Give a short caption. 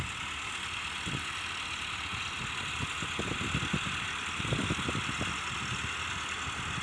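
Massey Ferguson 385 tractor's four-cylinder diesel engine running while it pulls a rear scraper blade through the soil, growing louder as it comes closer, with irregular low surges.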